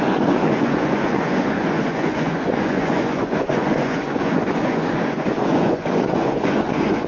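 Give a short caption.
Fat bike's wide tyres rolling steadily over snow on a frozen lake, with wind on the microphone.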